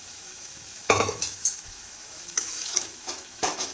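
A spoon stirring boiled chickpeas into thick masala gravy in a metal kadai, scraping and knocking against the pan over a faint sizzle, with one loud knock about a second in and more scraping and clattering near the end.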